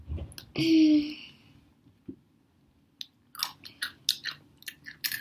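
Takis, rolled corn tortilla chips, being bitten and chewed, with a quick run of sharp crunches through the second half. A short vocal sound comes about a second in.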